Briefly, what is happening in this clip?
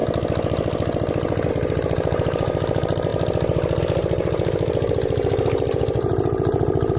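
A small engine running steadily.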